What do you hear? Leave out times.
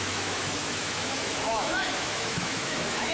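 Heavy rain pouring down, a loud steady hiss, with scattered distant shouts and voices through it.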